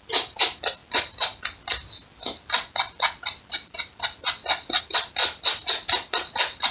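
Small file rasping back and forth on the carbon stem of a float, shaping its end to a point: faint, even strokes about four a second.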